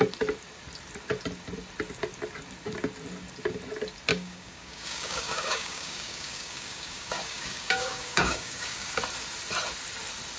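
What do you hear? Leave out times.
Sliced onions and garlic frying in oil in an aluminium pot, sizzling, while being stirred, with short scrapes and knocks against the metal.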